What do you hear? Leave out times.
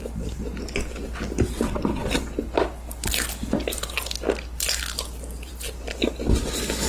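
Close-miked eating sounds of chocolate cake with whipped cream being chewed: soft, wet, sticky mouth sounds with many small irregular clicks and smacks.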